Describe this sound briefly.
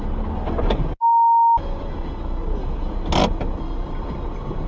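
Steady low road and engine rumble of a car in city traffic, recorded by a dashcam.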